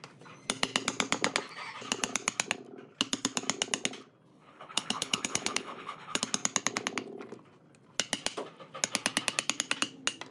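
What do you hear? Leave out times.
Steel chisel chopping by hand into weathered wood, cutting out a round recess.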